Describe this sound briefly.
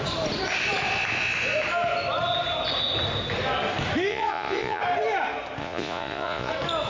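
Basketball being dribbled on an indoor court during a game, with players and spectators calling out and short high squeaks of sneakers on the floor, all echoing in a large gym hall.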